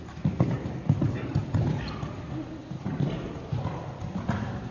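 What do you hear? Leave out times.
Friesian horse's hooves striking the sand footing of an indoor arena: a steady run of dull, muffled hoofbeats.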